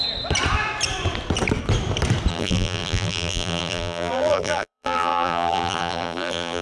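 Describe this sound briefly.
Basketball game in a gym: a ball bouncing on the hardwood court and sharp knocks, with indistinct voices echoing through the large hall.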